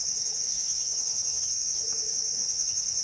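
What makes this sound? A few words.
insects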